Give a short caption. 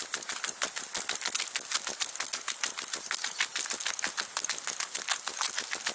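Footsteps of a walker on a mountain hiking trail, sped up by fast-forwarding into a rapid, uneven run of sharp clicks.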